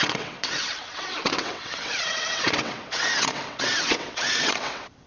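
Cordless drill driving screws through brackets into a plastic bumper cover, in several short runs with the motor whine rising and falling in pitch; it stops about five seconds in.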